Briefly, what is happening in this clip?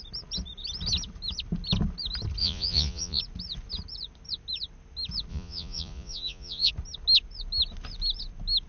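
Several day-old chicks peeping almost without pause.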